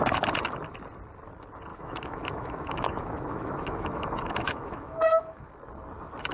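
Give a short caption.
Mountain bike riding over a rough trail: the bike rattles and knocks over bumps, with wind on the microphone.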